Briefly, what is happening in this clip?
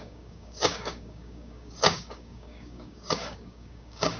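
A kitchen knife chopping scallions and thyme on a plastic cutting board.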